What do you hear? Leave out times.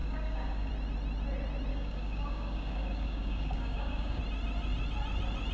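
London Midland Class 350 Desiro electric multiple unit departing and running past close by: a steady electric whine from its traction equipment over a deep rumble of wheels on the rails.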